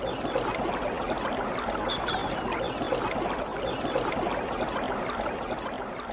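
Water running and trickling as a continuous haze of small ticks and splashes, fading in at the start and easing down near the end.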